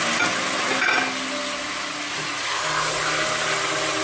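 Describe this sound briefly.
Raw chicken pieces sizzling in hot oil in a pot as they are sautéed with garlic, onion and ginger, stirred with a wooden spoon.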